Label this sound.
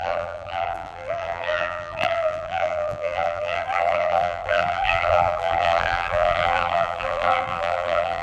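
beagle pack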